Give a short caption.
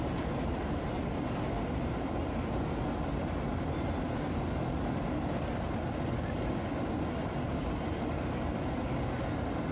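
Crown Metal Products narrow-gauge 4-4-0 replica steam locomotive pulling its train of open coaches past and away.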